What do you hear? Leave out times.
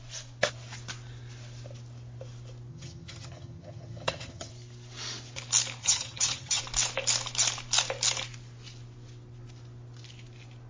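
Hands fitting a plastic dust boot and bump stop onto a rear shock absorber: scattered rustling and handling clicks.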